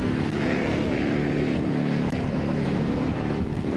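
A steady engine drone with a low, even hum of several tones held at one pitch, beginning to fade near the end.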